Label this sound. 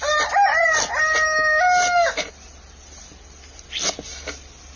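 rooster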